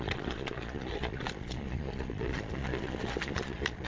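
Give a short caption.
Santa Cruz V10 downhill mountain bike descending a rough dirt trail covered in dry leaves, heard from a bike-mounted camera: a continuous low rumble of tyres and wind buffeting the microphone, broken by frequent short rattles and knocks as the bike hits rough ground.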